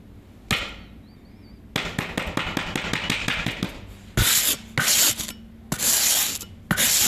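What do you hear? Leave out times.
Small steel trowel working a gritty cement surface: a run of sharp taps of the blade, a single swish, more quick taps.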